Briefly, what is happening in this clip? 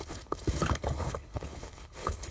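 Footsteps crunching over dry leaves, twigs and loose stones.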